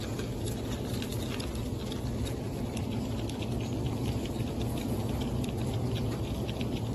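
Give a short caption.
A cluster of honey bees in an opened hive humming steadily, with many tiny scattered ticks over the hum.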